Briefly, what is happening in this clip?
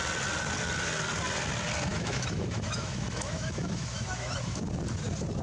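Off-road 4x4 jeep engine running steadily under load, with crowd voices and shouts over it.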